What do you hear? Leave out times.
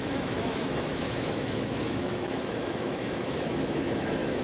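Freight train cars rolling past close by: a steady rumble of steel wheels on rail, with brief wheel squeals.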